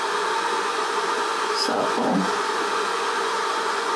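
Steady low hiss of room noise with a faint hum, broken by a single short spoken word about halfway through.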